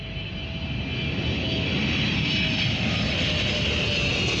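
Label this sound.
jet airliner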